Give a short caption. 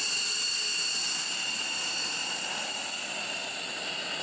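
F-15 fighters' twin jet engines at taxi power, a steady loud whine made of several high tones over a rushing noise as the jets roll past.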